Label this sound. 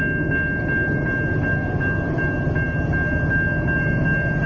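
crossing bell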